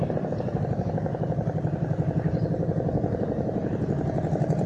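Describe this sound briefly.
A small engine running steadily with a fast, even pulse, growing somewhat louder over the stretch.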